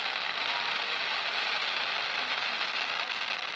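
Fireworks: a dense, steady crackle and hiss from an aerial shell's shower of sparks, easing off at the very end.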